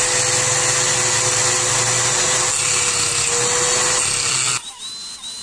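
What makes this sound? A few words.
angle grinder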